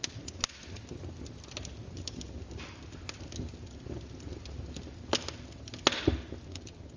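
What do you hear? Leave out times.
Wood fire crackling.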